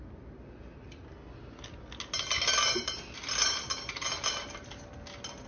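Dry kibble clattering and rattling into a stainless steel bowl as an automatic pet feeder dispenses. It starts about two and a half seconds in and runs for about three and a half seconds.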